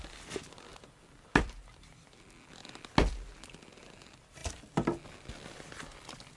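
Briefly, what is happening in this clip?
A series of heavy wooden thuds and sharper knocks at irregular intervals, about six in all.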